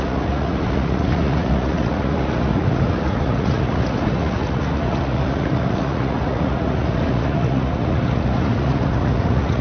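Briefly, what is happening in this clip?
Outboard-powered boats running steadily past at close range, engine drone mixed with water washing off the hulls and wind buffeting the microphone.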